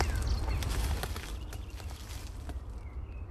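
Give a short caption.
Outdoor ambience.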